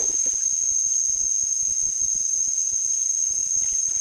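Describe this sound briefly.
Steady high-pitched insect chorus buzzing without a break.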